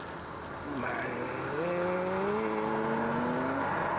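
A road vehicle's engine accelerating nearby: starting about a second in, its note climbs slowly and steadily for about two seconds over a rush of road noise.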